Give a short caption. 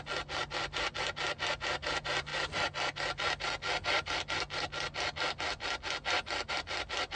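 Ghost-hunting spirit box sweeping through radio stations.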